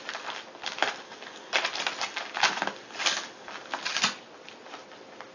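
Gift-wrapping paper crinkling and tearing in irregular crackling bursts as a miniature pinscher bites and pulls at it, dying down about four seconds in.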